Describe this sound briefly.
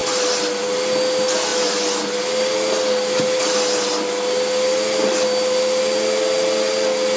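Vacuum cleaner running steadily, its hose nozzle being drawn over a cat's fur.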